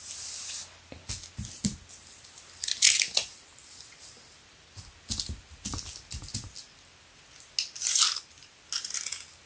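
Hands smoothing and patting a cotton T-shirt laid flat on a table: soft swishes of fabric brushed by a palm, with dull thumps in between and a few light clicks near the end.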